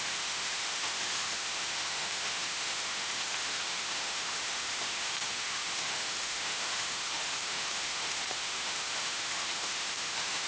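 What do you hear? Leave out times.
Steady rain falling, an even hiss with a few sharper drop taps now and then.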